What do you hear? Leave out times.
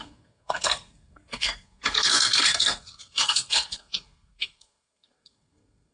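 Shiny plastic wrapper of a Pelon Peloneta lollipop crinkling in gloved fingers as it is handled and turned over.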